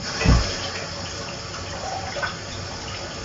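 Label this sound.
water tap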